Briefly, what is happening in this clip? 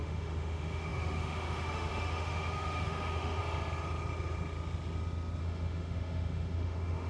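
Utility vehicle's engine running steadily as it drives along, a low drone heard from on board.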